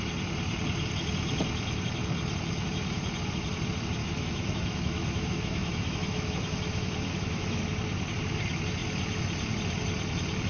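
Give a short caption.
Car engine and road noise heard from inside the cabin: a steady low hum with no change in pitch.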